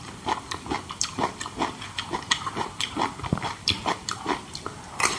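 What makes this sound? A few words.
chewing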